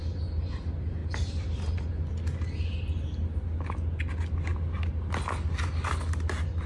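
Scattered light clicks and knocks of stationery (scissors, pens and markers) being handled and pushed into the slots of a pencil case. The clicks come closer together in the second half, over a steady low hum.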